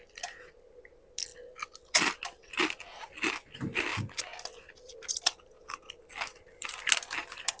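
Chewing Doritos tortilla chips: crisp crunches coming in short runs, with brief pauses between them.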